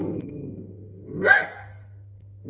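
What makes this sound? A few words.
dog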